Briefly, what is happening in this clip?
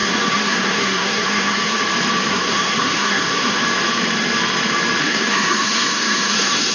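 Workshop machinery running steadily.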